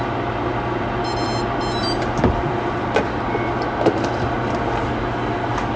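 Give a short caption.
Steady rushing noise with a constant low hum from the kitchen, where pork bones are boiling on the stove.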